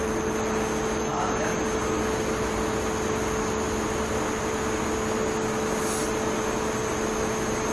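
Steady electrical hum with two constant low tones over a hiss, from powered-up lab equipment, with a faint brief blip about a second in and a short high hiss near the end. The hum holds steady while the robot arm moves.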